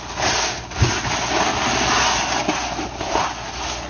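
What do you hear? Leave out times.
Hands sliding over and smoothing a sheet of paper.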